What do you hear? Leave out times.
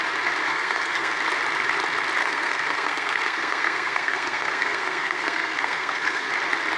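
Audience applause.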